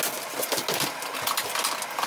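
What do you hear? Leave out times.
Hands mixing and squeezing seasoned pieces of firm tofu in a plastic mixing bowl.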